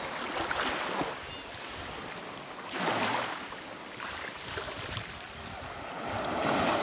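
Small waves washing in over a sandy beach strewn with shells and seaweed, the wash swelling about three seconds in and again, louder, near the end.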